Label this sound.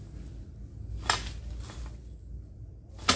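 harvesting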